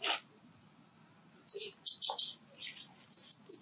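A steady high-pitched insect drone, with a few short sharp crackles and squeaks from long-tailed macaques moving over dry leaves: one about a third of a second in, a quick cluster around two seconds in, and one near the end.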